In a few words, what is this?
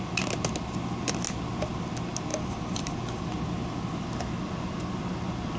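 toy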